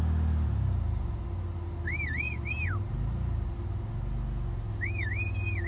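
Side-by-side UTV engine running steadily at low speed, with a person whistling two short warbling phrases to call the animals, about two seconds in and again near the end.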